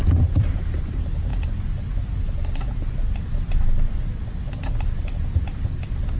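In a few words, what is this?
computer mouse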